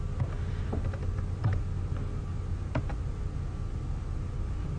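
A few separate keystrokes on a computer keyboard, sharp single taps spaced about half a second to a second apart, over a steady low hum.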